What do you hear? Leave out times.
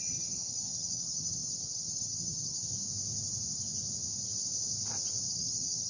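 Dense, steady insect chorus: an unbroken high-pitched hiss over a low background rumble.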